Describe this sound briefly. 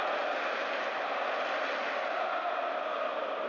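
A large stadium crowd of football supporters chanting in unison.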